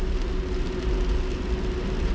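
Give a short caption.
Steady low rumble of a car driving on a wet road, heard from inside the cabin, with a constant faint hum.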